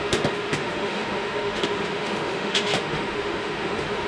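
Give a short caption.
Scattered clicks and short scrapes of a metal fork against a plastic food tray, a dozen or so at irregular intervals, over a steady background hum.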